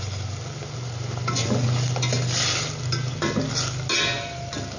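Eel and seasonings sizzling in oil in a stainless steel pot while a spoon stirs and scrapes through them, over a low steady hum. A sharp knock against the pot comes a little after four seconds in.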